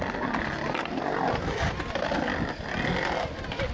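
Skateboard wheels rolling on concrete as a skater rides a bowl, with a couple of sharp clacks early on, over a background of people's voices.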